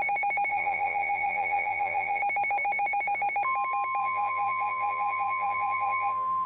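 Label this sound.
weather radio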